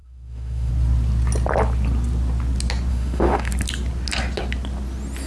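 Close-miked mouth sounds of drinking from a glass: a handful of short wet sips, gulps and swallows, spread out over a few seconds, over a steady low hum.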